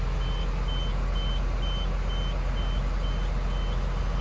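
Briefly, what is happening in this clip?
The Ford F800's 5.9-litre six-cylinder diesel idling steadily, heard from inside the cab.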